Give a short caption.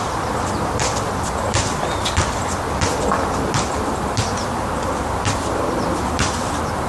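A basketball being dribbled on an outdoor court.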